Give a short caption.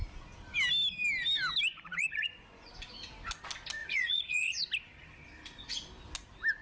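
A fighting white-rumped shama (murai batu) calling hard: fast crackling clicks (kretekan) mixed with sharp, loud whistled bursts (tembakan) and quick rising and falling sweeps, typical of a shama in an aggressive, worked-up state. Some low thuds sound under the calls now and then.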